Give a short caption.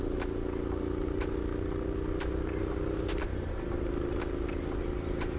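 Triumph Street Scrambler 900's parallel-twin engine with a Zard aftermarket exhaust, running steadily at cruising speed.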